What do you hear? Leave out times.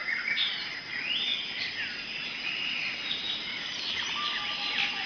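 A chorus of small birds chirping and trilling, many voices overlapping, over a steady thin high-pitched whine.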